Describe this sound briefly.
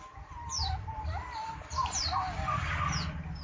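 Newborn otter pups squeaking: several faint, short, high-pitched chirps that fall in pitch.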